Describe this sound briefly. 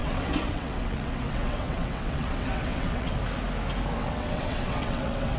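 A steady, loud rumbling din of running machinery.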